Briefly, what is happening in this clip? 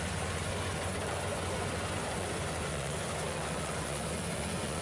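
Kubota rice combine harvester running steadily as it cuts and threshes rice, its diesel engine humming low under a constant machinery din.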